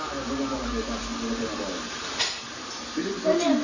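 Indistinct voices speaking, with a single sharp click a little over two seconds in.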